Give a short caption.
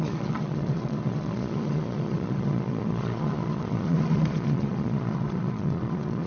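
Steady engine and tyre noise of a car being driven, heard from inside the cabin as a low, even hum.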